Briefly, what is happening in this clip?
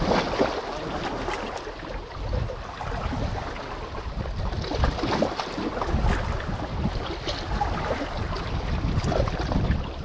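Sea water washing and lapping against a rocky shore in uneven surges, with wind buffeting the microphone.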